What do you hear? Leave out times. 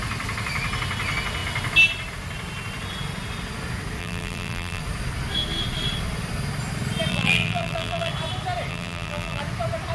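Outdoor background: indistinct voices over a low, steady engine-like hum, with short high chirps now and then and a few brief knocks.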